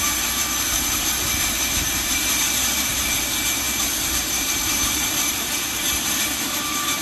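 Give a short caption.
A 1938 band sawmill running.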